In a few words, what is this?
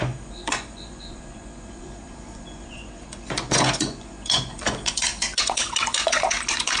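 food preparation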